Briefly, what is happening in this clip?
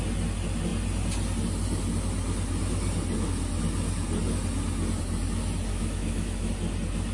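Supercharged four-stroke jet-ski engine in a mini jet boat, running steadily just after start-up with a low, even pulse.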